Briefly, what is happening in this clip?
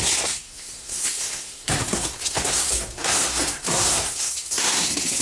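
Packaging rustling and crinkling as a stuck wrapper is pulled and torn off, in several bursts with brief pauses between them.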